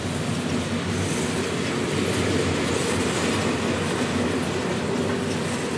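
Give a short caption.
Intermodal freight train's well cars rolling past steadily, steel wheels running over the rail joints.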